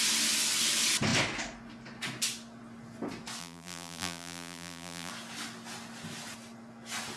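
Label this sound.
shower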